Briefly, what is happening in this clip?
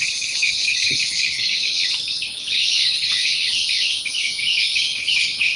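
Insects chirring in a dense, unbroken, high-pitched chorus that swells and fades slightly.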